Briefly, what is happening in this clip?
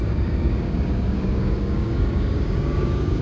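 The 5.2-litre V12 of a 1989 Lamborghini Countach 25th Anniversary, heard from inside the cabin while driving. Over a constant low rumble.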